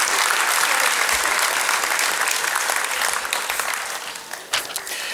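Audience applauding a graduate crossing the stage, a dense patter of many hands clapping that thins out and fades over the last couple of seconds.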